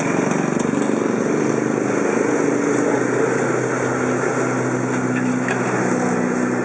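A steady, loud machine-like drone with a low hum, under the scrape and clink of a spatula stirring fried rice in a wok.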